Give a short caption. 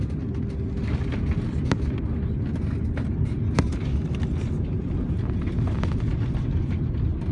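Cabin noise of a jet airliner rolling along the runway after landing: a loud, steady deep rumble of engines and wheels on the runway, with scattered rattles and clicks.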